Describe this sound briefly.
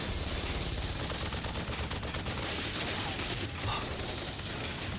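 Sustained machine-gun and rifle fire on a war film's soundtrack: a dense, unbroken volley of rapid shots.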